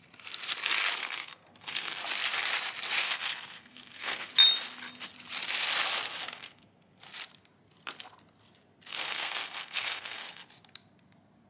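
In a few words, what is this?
tissue paper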